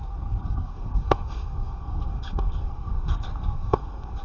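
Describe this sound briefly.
Tennis rally.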